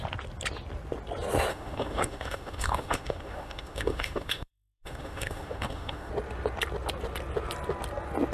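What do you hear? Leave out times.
Close-miked eating: continuous wet chewing and crunchy bites of a spicy dish of sticky potato noodles, chicken feet and green chili peppers, with a few louder single bites.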